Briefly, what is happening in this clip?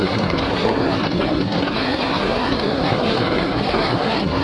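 A hovering helicopter's engine and rotor noise, loud and steady, with the rotor downwash blasting the microphone as a constant rush of wind.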